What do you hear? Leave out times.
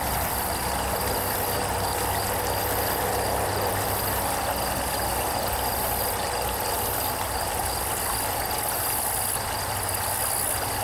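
Steady outdoor ambience: a low hum of distant traffic under the rush of flowing creek water.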